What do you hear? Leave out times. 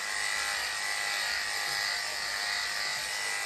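Corded electric dog grooming clippers running with a steady high buzz as they are run down the long coat of a small dog's belly.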